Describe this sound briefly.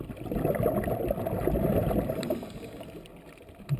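Scuba diver breathing through a regulator underwater.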